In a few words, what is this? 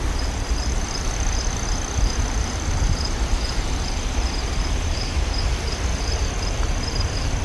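cricket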